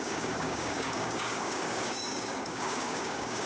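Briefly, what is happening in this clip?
Snowmobile track on a DIY electric snowbike driven by its ME1115 electric motor in a first test run: after two short clicks.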